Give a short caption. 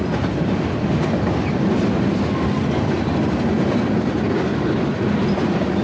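Freight cars rolling past close by: the steady rumble of steel wheels on rail with a constant run of clicks as the wheels cross rail joints, continuing unbroken as tank cars, boxcars and loaded flatcars go by.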